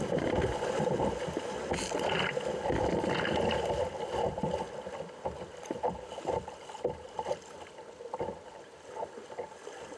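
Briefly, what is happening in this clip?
Kayak running a small river rapid.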